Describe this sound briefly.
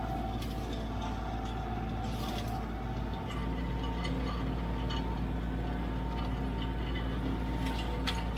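Kioti CK3510SE tractor's three-cylinder diesel running steadily under load while it drives a flail mower.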